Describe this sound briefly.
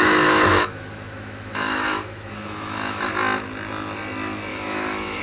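Wood lathe running with a steady low hum while a turning tool cuts the spinning magnolia blank, shaping the bottle's taper.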